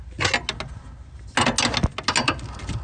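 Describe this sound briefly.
Wrench tightening the 17 mm locknut on a Mazda Miata's clutch master cylinder pushrod.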